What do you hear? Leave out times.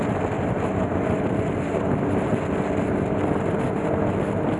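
Motorcycle engine running steadily while riding, its note drifting slightly lower and back up, under a constant rush of wind and road noise on the microphone.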